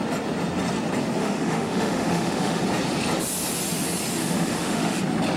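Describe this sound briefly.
Vintage electric streetcar approaching on street-embedded rails and passing close by, its steel wheels rumbling on the track.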